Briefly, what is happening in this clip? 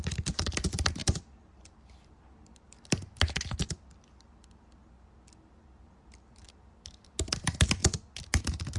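Typing on a computer keyboard.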